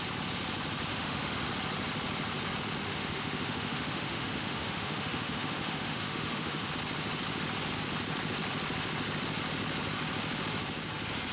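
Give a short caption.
Sawmill band saw running and cutting through a gmelina log.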